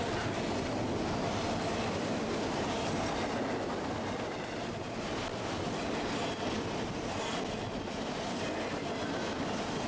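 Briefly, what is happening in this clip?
Freight train of enclosed autorack cars rolling past close by: a loud, steady rumble and rattle of steel wheels on the rails.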